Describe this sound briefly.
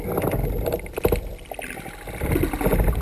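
Muffled water noise heard through a GoPro dive housing on the underside of a kayak's hull: a low rushing and sloshing as the hull moves through the water, with irregular louder surges.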